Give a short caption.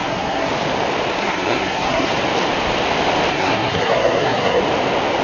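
Heavy surf on a stormy sea.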